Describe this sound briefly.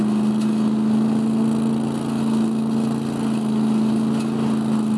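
Scag Giant Vac leaf vacuum, powered by an 18 hp Briggs & Stratton Vanguard engine, running steadily and loudly while it sucks leaves up through its 10-inch hose. A steady engine hum sits under the rush of air and leaves.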